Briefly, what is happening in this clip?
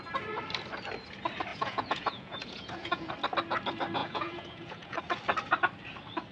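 Domestic hens clucking continuously, many short calls overlapping one another.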